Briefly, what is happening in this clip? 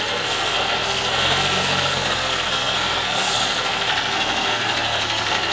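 Heavy diesel semi-truck engine running steadily at low revs, with a low, even hum that swells a little now and then.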